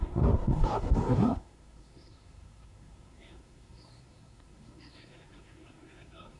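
Rumbling, crackling noise on the microphone for about two seconds. It then drops to a quiet outdoor background with a few faint distant calls and chirps.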